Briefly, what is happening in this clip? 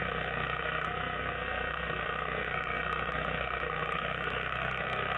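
Yamaha XT250 dual-sport motorcycle's single-cylinder four-stroke engine running at a steady pace while riding.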